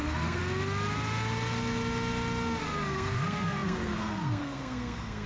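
Massey Ferguson tractor's diesel engine revved hard under full load, pulling against another tractor. Its pitch climbs over the first second, holds, then sags away through the second half, while a lower engine note swings up and down briefly in the middle.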